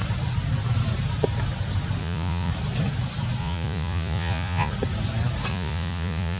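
Steady low outdoor background rumble, like distant traffic or wind, with a faint high hiss and a few brief faint ticks.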